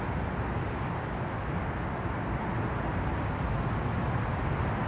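Steady outdoor background rumble: a constant low noise with no distinct events.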